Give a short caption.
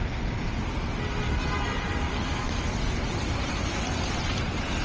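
Steady city street traffic noise from cars and other vehicles on wet streets, with a few short car horn toots.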